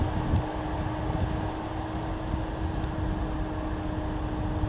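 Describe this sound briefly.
BMW M2 Competition driving on a wet road.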